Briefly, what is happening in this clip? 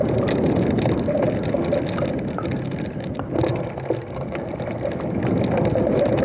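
Cyclocross bike being ridden over rough ground: a steady rumble of tyres and frame with scattered rattles and clicks.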